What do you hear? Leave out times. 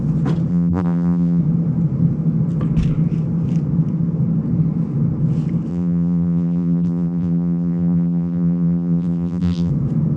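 Steady low hum.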